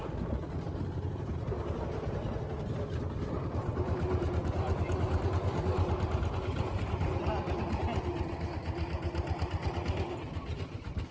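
Two-wheel walking tractor's single-cylinder diesel engine chugging steadily while it tows a trailer along a dirt track.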